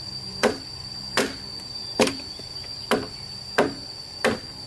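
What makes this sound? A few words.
wood striking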